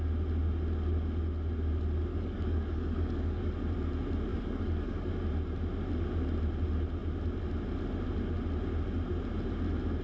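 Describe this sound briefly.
Piper PA-28 Archer II's four-cylinder Lycoming engine and propeller droning steadily in flight, heard from inside the cabin.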